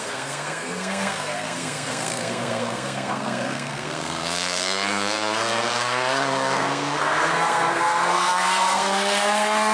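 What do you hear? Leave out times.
Autocross race car's engine revving under hard acceleration on a dirt track. Its pitch rises and falls with gear changes.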